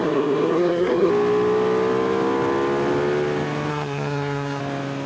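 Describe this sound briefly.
Ducati 1299 Panigale S's V-twin engine pulling on track with wind rush around the bike; its note climbs slowly.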